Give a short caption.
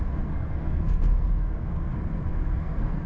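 Truck driving on a wet road, heard from inside the cab: a steady low rumble of engine and tyre noise, with a few faint ticks.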